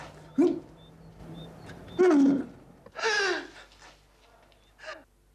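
A woman sobbing: about five separate falling cries with gasping breaths between them, the loudest about two seconds in. The crying fades out shortly before the end.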